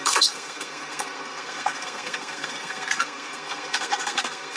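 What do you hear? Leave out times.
Large plastic siphon back nut under a toilet cistern being unscrewed by hand.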